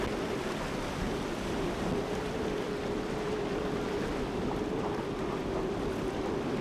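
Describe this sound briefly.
Triple Mercury outboard engines of a center-console boat running at speed, a steady engine hum under the rush of water and spray. Wind noise on the microphone.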